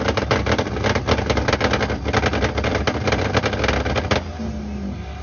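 Modified car engine held at high revs, with a rapid, irregular crackle of exhaust pops over a deep rumble. It cuts off abruptly about four seconds in.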